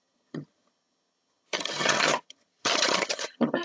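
A tarot deck being shuffled by hand: a light tap, then two quick shuffles of the cards, each under a second long. A woman's singsong voice starts near the end.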